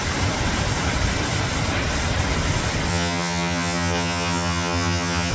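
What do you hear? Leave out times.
Steady rushing of a small waterfall, water tumbling down a rocky cascade.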